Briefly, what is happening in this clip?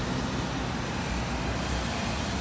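Street traffic on a busy city road: cars and buses passing in a steady rumble.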